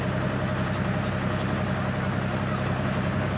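Pickup pulling truck's engine idling steadily and loudly while it waits at the pulling sled to be hooked up before its run.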